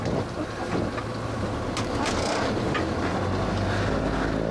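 Inside a camper van's cab while driving in heavy rain: steady engine and road noise, with a few sharp clicks and a short swish about two and a half seconds in as the windscreen wipers sweep. The engine hum grows louder near the end.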